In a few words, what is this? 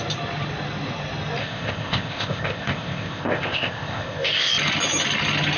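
drill press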